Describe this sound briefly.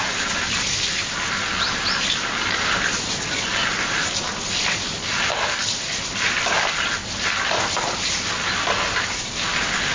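Water splashing and sloshing in irregular bursts over a steady hiss of moving water.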